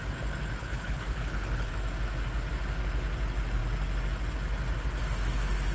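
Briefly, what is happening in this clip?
Twin-turbocharged 4.4-litre V8 of a 2021 BMW X5M Competition idling steadily, a deep low rumble.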